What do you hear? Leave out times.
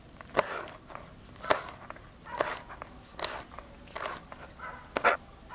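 Knife chopping on a wooden cutting board.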